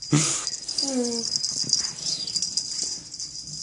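Small dogs scampering in a play chase, with a brief noisy burst just after the start and a short, slightly falling pitched vocal sound about a second in. A steady high hiss lies underneath.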